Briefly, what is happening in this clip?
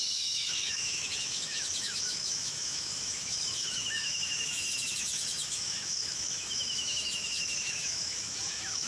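Outdoor birdsong.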